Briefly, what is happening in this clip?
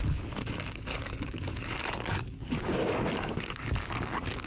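Close handling noise.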